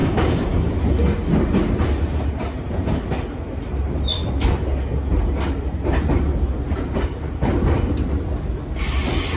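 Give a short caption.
Electric commuter train heard from inside the carriage as it pulls out of a station and picks up speed. A steady running rumble carries wheel clatter over the rail joints and brief high wheel squeals.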